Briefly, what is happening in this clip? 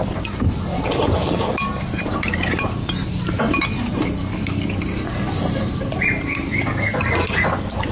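Spoon clinking against a bowl in irregular light taps.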